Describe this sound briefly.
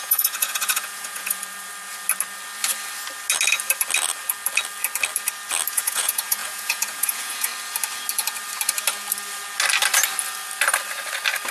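Rapid, irregular metal clicks and clinks from bearing pullers being fitted to the armature shaft of a Makita 1800 electric planer and worked to draw off its bearing.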